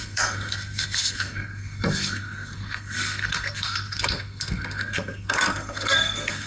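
Irregular metallic clicks, clinks and rattles of a steel motorcycle centre-stand lifter as it is hooked into its mounting points and its pins and clips are handled, with one sharper clink near the end.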